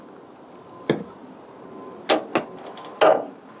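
Electrical wires being stripped and handled by hand for crimp connectors: four sharp clicks and snaps, one about a second in and three close together in the second half, the last the loudest.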